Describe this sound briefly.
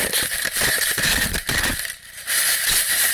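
A rottweiler chewing and mouthing a video camera.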